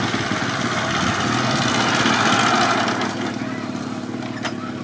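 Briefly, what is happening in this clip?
Small Honda motorcycle engine running as the bike rides closer.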